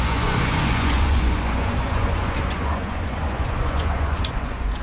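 A road vehicle passing close by: a low engine-and-tyre rumble that swells about a second in and slowly fades, with small clicks of eating by hand over it.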